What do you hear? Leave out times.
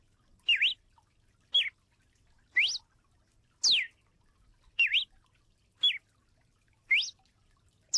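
Red-cowled cardinal (galo de campina) giving its whip call.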